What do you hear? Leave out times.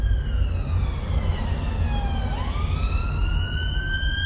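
Emergency-vehicle siren wailing, slowly rising and falling in pitch through two long sweeps.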